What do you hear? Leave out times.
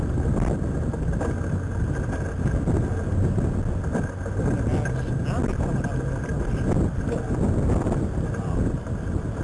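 Strong gusty wind buffeting the microphone: a loud, uneven low rumble that swells and dips with the gusts. Road traffic runs behind it.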